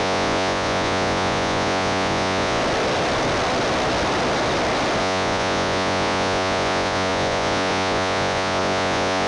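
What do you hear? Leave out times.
Jawa motorcycle running at a steady cruising speed, its engine note mixed with loud, even wind and road rush on the camera's microphone.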